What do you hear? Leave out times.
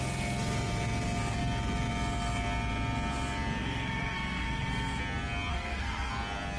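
Corded electric hair clippers running with a steady buzzing hum while cutting hair close to the scalp.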